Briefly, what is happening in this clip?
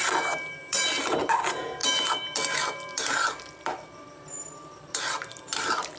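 A metal spatula stirring potatoes and pointed gourd in a metal kadai, scraping and clinking against the pan in repeated strokes.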